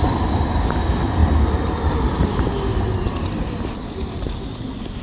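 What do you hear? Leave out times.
A tram passing in the street.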